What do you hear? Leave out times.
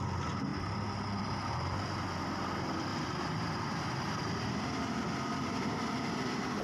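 Diesel engine of a loaded tipper truck running as the truck drives along a dirt track and passes close by.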